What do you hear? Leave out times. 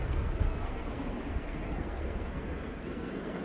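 Moving creek water washing against an inflatable packraft, with wind rumbling on the action-camera microphone.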